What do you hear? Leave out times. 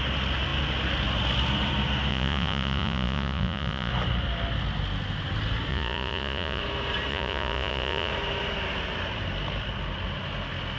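Diesel tractor engines running as the tractors drive about, the engine note rising and falling several times as they speed up and slow down.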